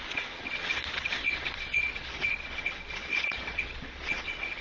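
Footsteps crunching through dry leaf litter and brush, with scattered twig snaps, the sharpest about three and a half seconds in. A high ringing tone comes and goes in short pieces throughout.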